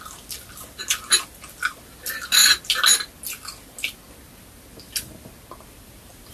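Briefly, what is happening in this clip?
Close-up chewing of sliced persimmon: irregular soft mouth smacks and crunches.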